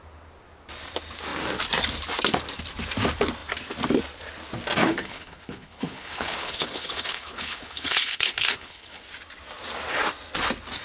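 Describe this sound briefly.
Irregular knocks, clatters and crinkling rustles of split firewood and kindling being handled and stacked into a small wood stove.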